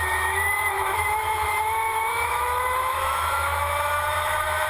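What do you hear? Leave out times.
Electric Formula Student race car's drive motor whining on the move.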